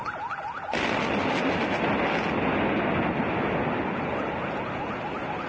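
Explosive demolition charges fire about a second in: a sudden loud blast with a rapid string of sharp cracks for about a second and a half. It gives way to the long, slowly fading rumble of a concrete high-rise tower collapsing.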